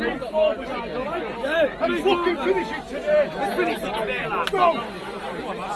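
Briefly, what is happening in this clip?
Many men's voices talking and calling out over one another, a babble of spectators and cornermen with no clear words, with a couple of sharp clicks late on.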